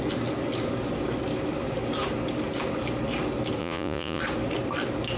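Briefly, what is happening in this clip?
A person chewing a homemade french fry.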